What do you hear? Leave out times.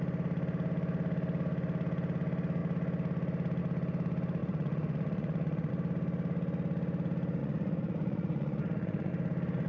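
Small wooden boat's engine running steadily under way.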